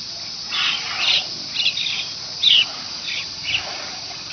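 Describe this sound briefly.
Rural outdoor ambience: a steady high insect drone with many short bird chirps and calls scattered irregularly through it.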